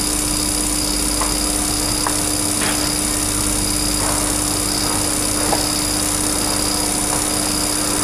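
Steady electrical hum and hiss with a faint high whine, the background noise of a home camcorder recording, broken by a few faint scattered ticks.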